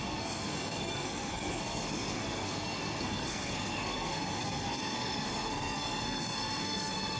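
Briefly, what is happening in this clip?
Toilet paper and kitchen towel production line running steadily: a continuous mechanical din of conveyors and rollers carrying paper logs toward the log saw, with a faint steady whine laid over it.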